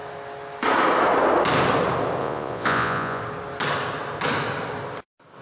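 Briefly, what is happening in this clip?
Basketball bouncing on a hardwood gym floor.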